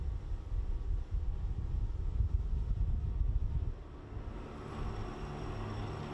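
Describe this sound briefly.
Twin Mercury Racing DSI 3-litre two-stroke diesel outboards running with the boat under way, with wind and water noise.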